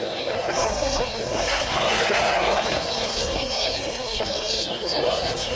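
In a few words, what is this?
bird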